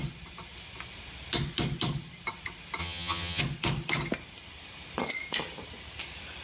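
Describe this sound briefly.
A hammer tapping a flat-bladed tool against the metal dust cap on a Nissan Micra's rear brake drum hub, to knock the cap off. Several short runs of sharp metallic taps.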